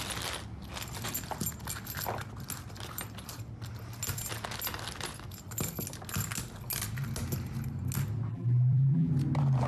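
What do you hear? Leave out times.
Brass lock cylinders and keys clinking and jangling as they are handled and sorted by hand, in irregular sharp clicks, with plastic bags crinkling now and then.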